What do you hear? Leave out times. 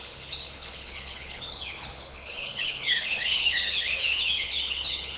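A chorus of many birds chirping and singing at once, with quick high chirps, trills and rising and falling calls.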